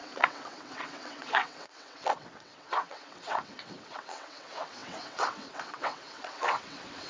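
Footsteps crunching on a gravel path, roughly one step every half second to second, stopping near the end. A steady high-pitched insect buzz carries on underneath.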